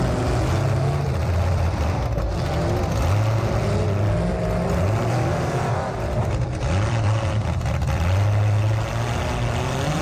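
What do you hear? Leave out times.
Demolition derby car's engine heard up close through open exhaust stacks, running loud and rough and revving up and down as the car drives around.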